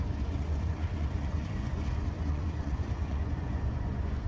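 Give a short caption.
A freight train led by diesel locomotives passes with a steady low rumble.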